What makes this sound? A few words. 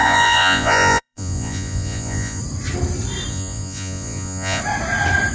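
rooster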